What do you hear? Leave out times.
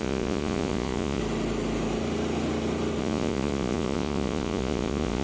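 The small gasoline engine of a Frontier OS27 portable band sawmill running steadily.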